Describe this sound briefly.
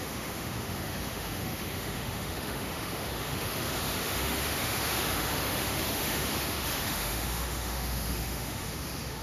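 Motor vehicles driving through deep floodwater: engines running under a steady wash of water surging and splashing around the wheels.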